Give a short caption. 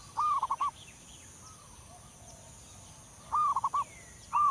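Zebra doves calling back and forth, a male and female answering each other.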